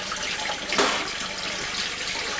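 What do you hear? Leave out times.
A few knocks.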